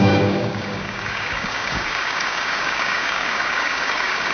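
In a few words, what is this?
applause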